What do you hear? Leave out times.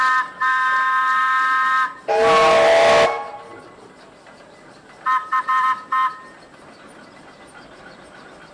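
Steam whistles.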